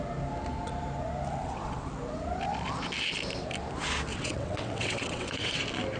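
A siren sounding: held tones that fade out, then two rising glides in pitch. From about three seconds in, irregular bursts of crackling and rubbing noise, the loudest just after they start.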